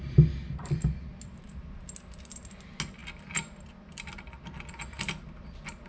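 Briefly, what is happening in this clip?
Metal parts of a K24 turbocharger clinking and knocking as they are handled and fitted together on a wooden workbench.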